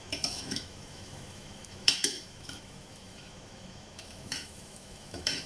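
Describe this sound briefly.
Metal spoon clinking and scraping against the side of a stainless steel pot while mixing rice: about half a dozen sharp clinks at irregular intervals.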